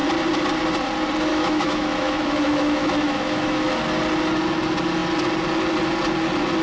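Mock emergency-alert (EAS) alarm: a loud, buzzy, continuous alarm tone on a low pitch that wavers slightly, with a rough noisy edge.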